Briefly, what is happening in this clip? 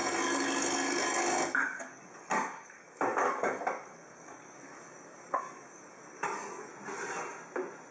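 Espresso-making sounds.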